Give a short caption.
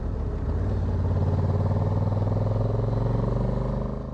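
Honda Africa Twin's parallel-twin engine running at road speed, mixed with steady wind rush.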